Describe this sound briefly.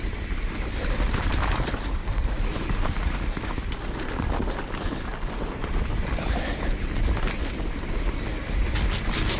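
Mountain bike rolling down a dirt trail: a steady rumble of tyres on dirt with rattling and knocks from the bike over bumps, and wind on the microphone.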